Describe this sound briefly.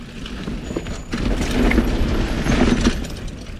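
Mountain bike riding over a dirt trail: tyres rolling and the bike rattling and clicking over the bumps, with a low wind rumble on the microphone.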